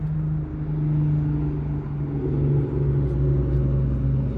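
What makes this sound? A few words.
vehicle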